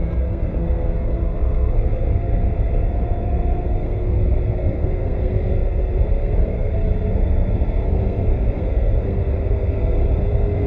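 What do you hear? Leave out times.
Mazda Miata race car's four-cylinder engine heard from inside the cockpit, pulling hard and climbing in pitch.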